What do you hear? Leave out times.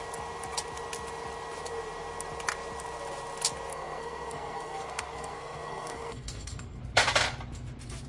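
Large steel shark hooks on cable leaders clicking and clinking against each other as they are handled, over a steady hum.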